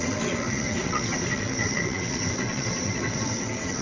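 Insects chirring steadily, a continuous high-pitched trill, over a faint steady low hum.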